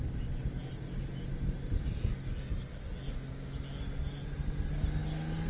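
Touring motorcycle running down the road, its engine a steady hum under low wind rumble on the microphone; in the second half the engine note climbs slowly.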